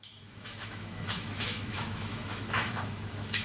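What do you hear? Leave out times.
After a moment of silence, a steady low hum sets in, with scattered clicks and knocks of roses, a small glass and a stone vase being handled on a workbench.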